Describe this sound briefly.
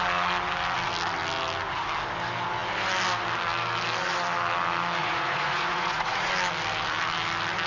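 Volkswagen Ameo Cup race cars running at racing speed past the trackside microphone. Their engine notes swell, sweep up and down in pitch, and fade as the pack goes by.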